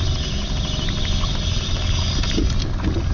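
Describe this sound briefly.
A spinning reel being wound in against a small hooked fish on an ultralight rod, over a steady low rumble of wind and water around a small boat.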